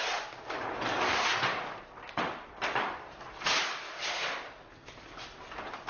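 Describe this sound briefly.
A large sheet of gloss black vinyl wrap film rustling and crackling as it is shaken out and stretched.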